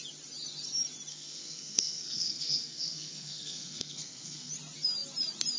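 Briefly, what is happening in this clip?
Wild birds chirping in the bush, many short high calls that sweep downward, over a steady low hum.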